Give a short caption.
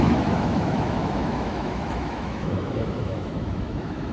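Surf breaking on a pebble beach.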